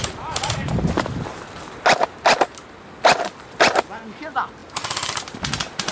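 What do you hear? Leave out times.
Airsoft guns firing.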